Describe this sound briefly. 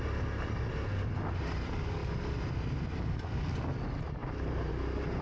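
Yamaha Ténéré 700's parallel-twin engine running while riding off-road, its note stepping up and down several times with throttle and gear changes. It sits over a steady rush of wind and tyre noise.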